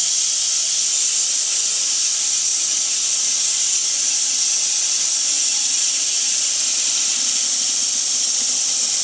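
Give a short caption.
Homemade wide-cut bandsaw mill sawing a red oak crotch log, a steady hiss of the blade cutting through the wood.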